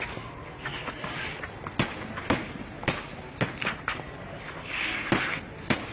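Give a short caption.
Boxing punches landing on a padded target.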